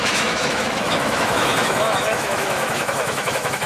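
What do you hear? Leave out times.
Small narrow-gauge rail vehicle running along the track, giving a steady rumble with scattered sharp clicks from the wheels. Riders' voices can be heard underneath.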